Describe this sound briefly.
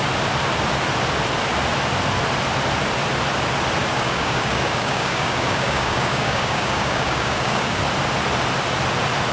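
Buckingham Fountain's many water jets spraying and splashing into its basin: a steady rush of falling water.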